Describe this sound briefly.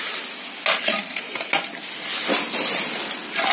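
Gritty scraping of a tool through crumbly sand-cement screed mortar, in a string of uneven strokes.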